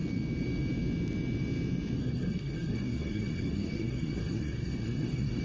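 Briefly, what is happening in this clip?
Tupolev Tu-154M's rear-mounted Soloviev turbofans running, heard from inside the cabin.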